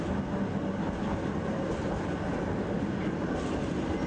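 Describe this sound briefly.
Cabin sound of a ČKD Tatra KT8D5R.N2 tram under way: a steady rumble of steel wheels on rail with scattered clicks and clatter from the track.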